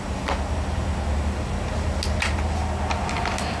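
A few faint clicks from working a laptop, one about half a second in and two close together a little past two seconds, over a low steady hum.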